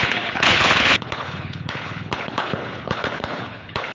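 A string of firecrackers going off in rapid succession, a dense run of sharp cracks, loudest about half a second to a second in and then crackling on more softly.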